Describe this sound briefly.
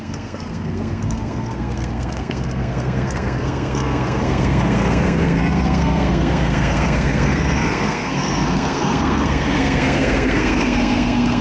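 Road traffic: cars passing on the street alongside.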